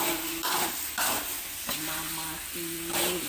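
A spatula scraping and stirring thick, sticky wajik (glutinous rice cooked down with sugar) in a pan, in several irregular strokes. A low steady hum comes and goes between them.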